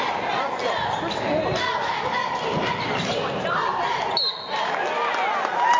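Basketball being dribbled on a hardwood gym floor, a string of sharp bounces, with the squeak of sneakers on the court and spectators' voices echoing in the large hall.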